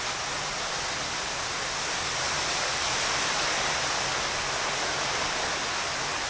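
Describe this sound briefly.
Steady, even hiss of outdoor background noise with no distinct events.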